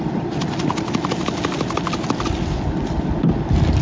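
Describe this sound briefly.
Seasoning shaker being shaken over a plastic bag of flour, a run of quick small taps and rattles.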